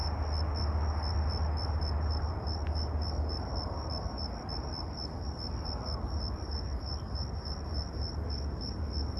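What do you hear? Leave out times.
Crickets chirping in a continuous, fast-pulsing high trill over a low steady rumble.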